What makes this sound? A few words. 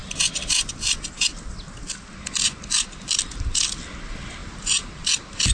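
cutting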